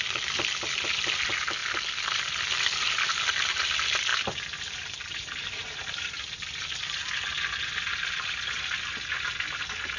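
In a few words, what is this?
frying fish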